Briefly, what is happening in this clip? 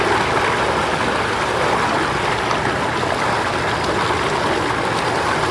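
Water spilling through the notch of a small concrete dam spillway and splashing into the pool below: a steady, even rush of falling water.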